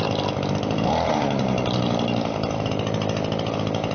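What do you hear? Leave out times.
Two-stroke gas string trimmer engine being run up.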